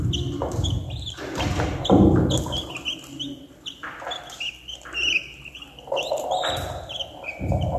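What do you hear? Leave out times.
Budgerigar chicks' begging chirps while an adult budgerigar feeds them: many short high chirps in quick, irregular runs, with low rustles and bumps in between.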